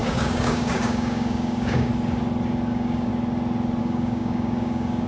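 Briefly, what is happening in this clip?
Siemens C651 train's saloon doors sliding shut.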